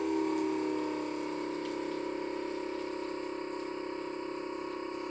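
Electric booster pump fitted to an X-ION Lite RO water-purification system running just after being switched on: a steady hum with a few held tones, a little louder at first and then settling. It is pumping water through the RO unit and out of the hose, roughly doubling the flow.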